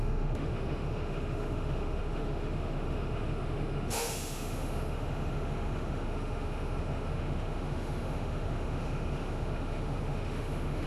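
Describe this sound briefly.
City bus interior: the engine runs steadily as the bus creeps in traffic.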